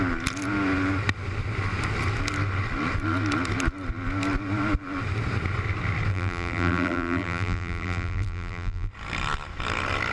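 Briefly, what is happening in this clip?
Motocross bike's engine running hard, its pitch rising and falling again and again as the throttle is worked over the track, close up from the bike itself, with scattered sharp knocks.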